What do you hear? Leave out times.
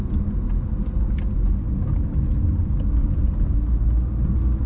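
Car driving: a steady low rumble of engine and tyre noise.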